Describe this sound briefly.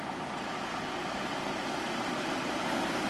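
Electric freight train approaching through the station and passing close.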